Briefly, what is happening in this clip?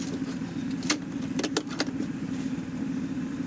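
A 6-inch gold dredge's small engine running steadily, with several sharp clicks and a scrape of metal as the sluice box riffles are handled.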